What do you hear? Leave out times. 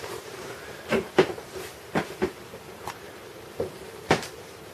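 Irregular soft taps and thumps of a child's steps, turns and small jumps in ballet slippers on a wooden floor.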